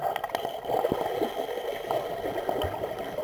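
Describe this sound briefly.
Muffled underwater sound of an underwater hockey game, heard through a camera submerged on the pool floor: water churning and gurgling, with scattered clicks and knocks from sticks and the puck.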